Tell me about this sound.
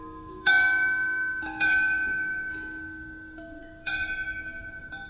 Sound effects > Objects / House appliances
Large brass windchimes
Large brass windchime with wooden striker. Recorded indoors in as neutral environment as I could get, moved randomly to simulate wind driven motion. Recorded with Tascam DR-40X